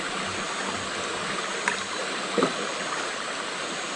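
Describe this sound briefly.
River current rushing steadily, with a few light knocks.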